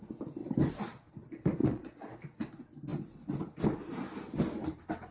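Cardboard box being handled and opened: a run of irregular scraping and rustling noises with a few light knocks as cardboard slides against cardboard.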